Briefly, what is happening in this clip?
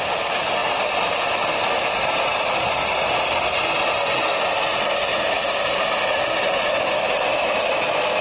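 Steady hiss of steam from an FS class 640 steam locomotive standing in steam on a turntable.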